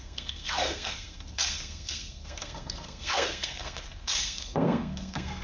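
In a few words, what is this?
tape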